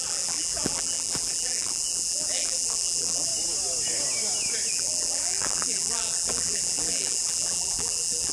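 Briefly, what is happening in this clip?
Steady, high-pitched drone of a forest insect chorus, unbroken throughout, with faint voices underneath.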